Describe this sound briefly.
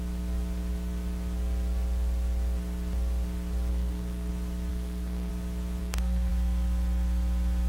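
Steady electrical mains hum with a ladder of buzzing overtones under an even hiss: the recording's own background noise with nothing else playing.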